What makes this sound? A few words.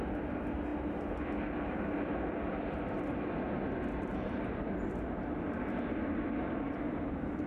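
jet airliner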